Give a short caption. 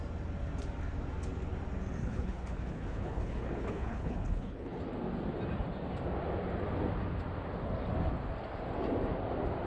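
Wind buffeting the microphone on an open flight deck, with indistinct chatter of people nearby.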